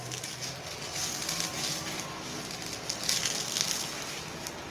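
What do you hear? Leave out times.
Oil sizzling and crackling under a wheat parotta frying on a hot dosa tawa, with a spatula pressing and scraping it now and then.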